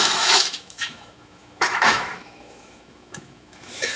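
Loaf of bread dough on parchment being slid off a peel onto a metal cookie sheet in an oven: a brief rustling scrape of paper, then a single sharp knock on the metal about two seconds in.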